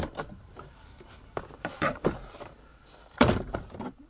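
A screwdriver clicks and knocks on the half-turn fasteners of a rubber floor access panel. About three and a half seconds in there is a louder, longer scrape as the panel is pulled up off the metal battery cover.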